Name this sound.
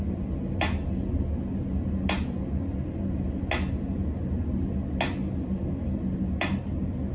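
metronome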